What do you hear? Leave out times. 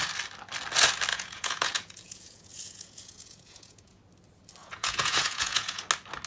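Plastic pony beads clicking and rattling as hands rake through a loose pile and pour handfuls into the compartments of a plastic organizer box. It comes in long stretches of dense clatter with a few short pauses.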